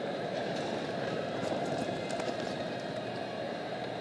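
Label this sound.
horse hoofbeats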